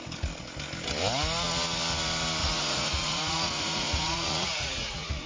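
Two-stroke chainsaw idling, then revved up about a second in and cutting steadily into the last hinge wood at the base of a tree lead for about three seconds, before dropping back to idle near the end.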